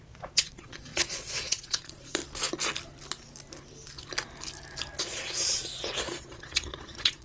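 Close-miked eating of fried fish by hand: tearing, biting and crunchy chewing, with many short sharp crackles and wet mouth smacks as the fish's bones are picked out.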